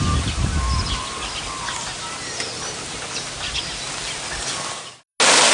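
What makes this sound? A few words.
rain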